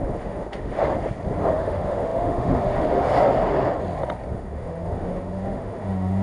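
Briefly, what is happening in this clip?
Mercedes-Benz GL 350 SUV driving through a shallow stream.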